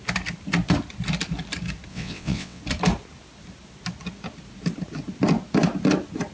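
Hands handling wires and the plastic housing of an opened Pisector alarm control panel, making a run of irregular small clicks and taps. The loudest click comes about three seconds in.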